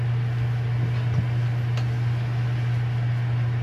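Steady low hum with faint room noise, and a faint tap about a second in.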